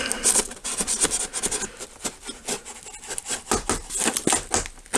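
A small knife blade slicing through packing tape along the edge of a cardboard parcel: a run of short scratchy clicks and scrapes that grow louder near the end.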